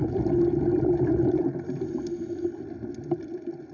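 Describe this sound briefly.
Scuba diver breathing through a regulator underwater.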